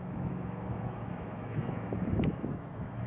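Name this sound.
engine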